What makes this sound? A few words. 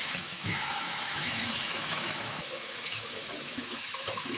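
water tap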